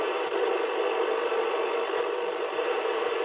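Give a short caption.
Midland 4001 FM CB radio with its squelch open, hissing steady static from its speaker as the channel knob is turned across the band.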